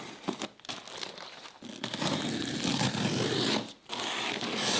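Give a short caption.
Plastic stretch wrap and packaging being pulled, torn and crinkled by hand, in irregular rustles, with short sharp clicks and knocks as packed parts are handled.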